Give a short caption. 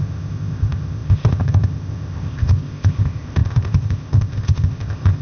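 Typing on a computer keyboard: a run of irregular key clicks over a steady low hum.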